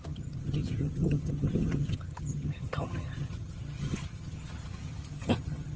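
Wet clay mud being dug and pushed by hand and with a metal pole: irregular low thuds and scrapes.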